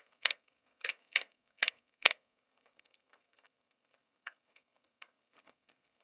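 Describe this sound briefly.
Hand cutters and pliers snapping through the copper conductors of electrical cables as they are cut and stripped at flush wall boxes.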